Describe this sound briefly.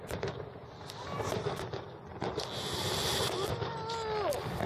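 Aerial fireworks shells going off: a string of sharp, irregular bangs, about a dozen in all.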